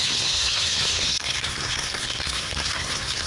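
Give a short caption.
Whole lizardfish frying in a pan of hot oil, sizzling with dense crackling.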